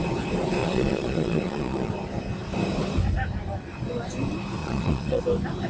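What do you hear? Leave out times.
Steady mechanical rumble and hum with a faint high whine, from a jet bridge and a parked airliner during boarding, with footsteps and rolling luggage mixed in.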